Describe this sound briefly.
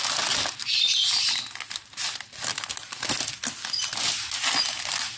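Clear plastic zip bags of round diamond-painting drills crinkling as a long strip of them is handled and unrolled, with irregular rustling and many small sharp clicks.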